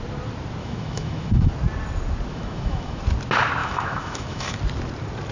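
A single sharp snap about halfway through, the loudest sound, ringing briefly, with a couple of dull thumps before it and a few smaller clicks after.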